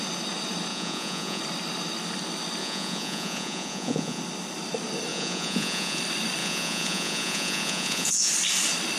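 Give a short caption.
Small-tipped gas soldering torch burning with a steady, even hiss while heating a silver buckle tip to flow extra easy solder under a backing disc.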